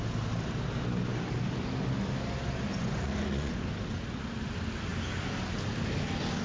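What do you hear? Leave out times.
Steady road traffic: motorcycles and cars passing close by, engines running and tyres on the road.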